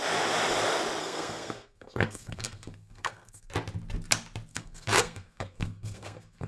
Sound effects > Natural elements and explosions
Inflating balloon and tying knot 2
Subject : A dude Inflating a balloon. Then tying a knot (over two fingers, pinch it, pass the band over) Date YMD : 2025 July 25 Location : Indoors. Rode NT5 with a NT45-o Omni capsule. Weather : Processing : Trimmed and normalised in Audacity.
FR-AV2, inflate, Rode, NT45-o, Tascam, omni, omni-mic, knot, ballon, blowing, Inflating, indoor, mouth, Balloon, male, human, unprocessed, rubber, NT5-o, NT5o, tying, baloon